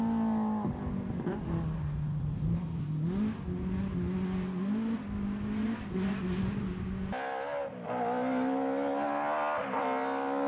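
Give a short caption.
BMW E30 M3 Group A rally cars' S14 2.3-litre straight-four engines at high revs.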